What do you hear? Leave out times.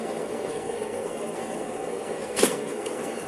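Circular linking machine (kettel) starting up and running steadily as it chain-stitches the waistband loops onto the dial.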